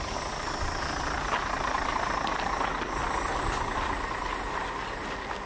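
City bus engine running steadily, heard from on board the bus.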